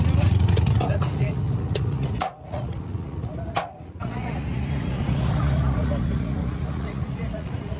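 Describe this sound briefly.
Street-stall din.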